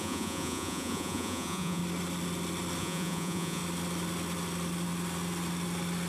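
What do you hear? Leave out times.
Kubota tractor's diesel engine working steadily under load as it pulls a rear rotary tiller through a wet paddy. Its steady note shifts in pitch a few times as the load changes.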